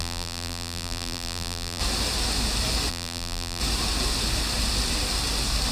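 The Triton Fountain's tall central jet and ring of arcing jets splashing into the basin: a steady rushing hiss of falling water.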